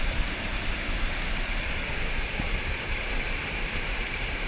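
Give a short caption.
River water rushing over a small weir and through shallow rocky rapids, a steady hiss of white water.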